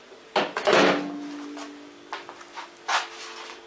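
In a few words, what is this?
spoon stirring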